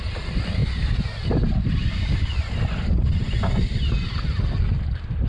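Wind buffeting the microphone on an open fishing boat at sea, a heavy low rumble, with a steady higher hiss over it and a few faint whines that glide down in pitch.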